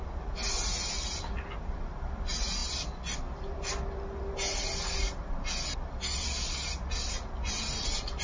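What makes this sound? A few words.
spray paint can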